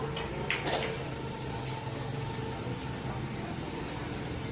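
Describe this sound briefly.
Steady low machine-like hum of a pool hall.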